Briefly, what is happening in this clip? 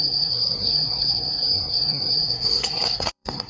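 A steady high-pitched tone that does not vary, over a low steady hum, with a few faint clicks scattered through.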